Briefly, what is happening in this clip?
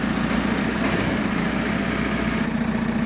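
Diesel engine of a JCB backhoe loader idling steadily.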